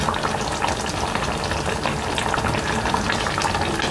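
Tomato broth with chicken and bok choy simmering in a frying pan: a steady crackling sizzle with many small bubbles popping.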